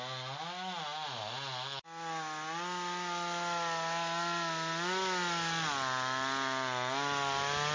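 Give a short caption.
Two-stroke chainsaw cross-cutting a thick mangium (acacia) log at high revs. The engine pitch wavers as the chain loads up in the cut, and it sinks sharply and recovers a few times.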